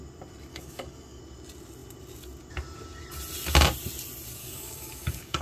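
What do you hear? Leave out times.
Small whole fish frying in oil in a pan.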